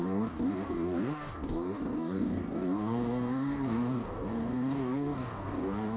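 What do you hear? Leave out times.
Yamaha YZ125X two-stroke dirt bike engine revving hard while racing, its pitch rising and falling over and over as the throttle is worked on and off.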